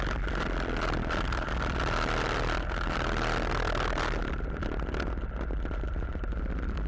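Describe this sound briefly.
Quad bike (ATV) engine running under way across sand dunes, loud and close to the camera mounted on the machine, mixed with wind rushing over the microphone.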